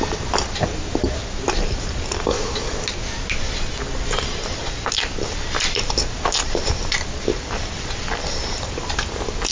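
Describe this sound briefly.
Close-miked sounds of a person eating rice and curry: chewing and biting.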